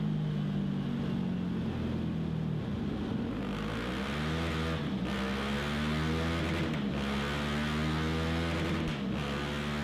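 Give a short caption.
KTM Duke 390's single-cylinder engine through a Scorpion Serket Taper 3/4 exhaust, running hard on a rolling-road dyno with the rear wheel driving the roller. Its pitch climbs and drops back several times as the throttle is opened and eased off.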